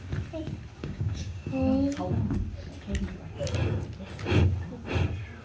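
Young children talking quietly, one calling out "hey" about one and a half seconds in. There are a few soft, low thumps in the second half.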